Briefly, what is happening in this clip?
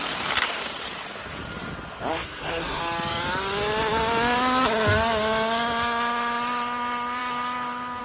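Small two-stroke gasoline engine of a 1/5-scale Losi 5IVE-T RC truck running at high revs as it drives, its pitch climbing and falling.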